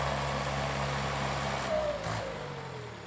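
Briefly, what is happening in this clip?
Zetor Super 50 Turbo tractor's diesel engine working in the field with an implement in tow.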